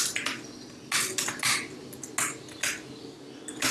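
Keystrokes on a computer keyboard as code is typed: about nine separate, irregularly spaced key clicks.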